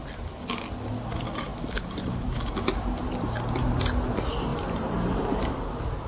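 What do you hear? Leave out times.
A child chewing and crunching candy-shelled M&M's milk chocolate candies, with scattered sharp clicks as pieces are picked out of ceramic bowls.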